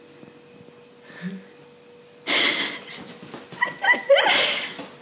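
A sudden rustle about two and a half seconds in, then a puppy's short, high, rising whimpers.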